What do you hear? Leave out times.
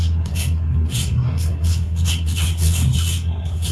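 Small knife blade shaving a thin bamboo kite spine: quick runs of short, dry scraping strokes with brief pauses between them, over a steady low hum.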